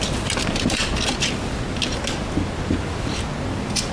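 A ferret scratching itself and squirming in a blanket-lined wicker basket: a scattering of short, crisp scratches and rustles, the sharpest just before a second in and at about four seconds.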